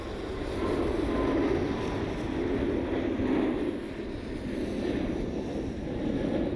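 Boeing 777 twin-engine jet climbing out at takeoff thrust, a steady rushing jet noise that swells and eases slightly.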